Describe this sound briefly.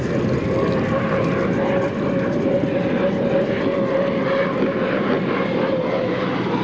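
Unlimited hydroplane racing at speed: a steady engine drone.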